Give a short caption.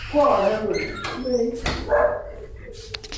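Indistinct voices of people talking in a small room.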